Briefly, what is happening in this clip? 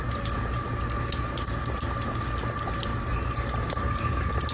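Breaded chicken breasts frying in hot oil in a pan.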